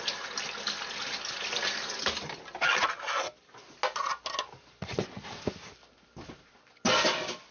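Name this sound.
water tap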